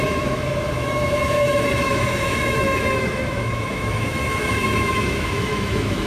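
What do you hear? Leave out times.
LNER Azuma (Hitachi high-speed train) running slowly into the platform with a steady rumble from wheels and rails.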